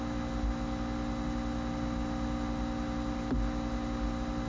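Steady electrical hum in the recording, several steady tones with a low drone beneath. A single sharp click comes about three and a half seconds in.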